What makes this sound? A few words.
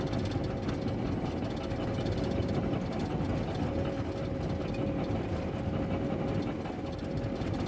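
bulldozer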